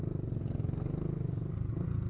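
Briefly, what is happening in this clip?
Honda XRM underbone motorcycle's small single-cylinder four-stroke engine running at low revs on a rough trail, its pitch rising and falling with the throttle, with rattling and scraping from the bike over the rocky ground.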